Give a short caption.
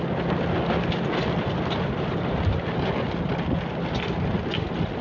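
Wind buffeting the microphone aboard a sailboat under way: a steady rushing noise, with a steady low hum underneath and a few scattered clicks.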